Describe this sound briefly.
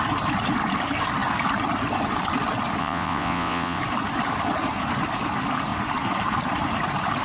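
Stream water rushing steadily over rocks: an even, unbroken rush with no pauses or single splashes standing out.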